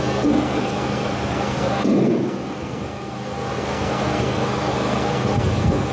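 Construction-site sound of structural glass being installed from steel scaffolding: a steady machine hum with a sharp knock about two seconds in, a lighter knock earlier and a few soft thuds near the end.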